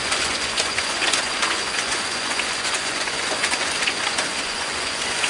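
Steady rain hiss with many scattered sharp drop ticks, and a constant high-pitched thin tone over it.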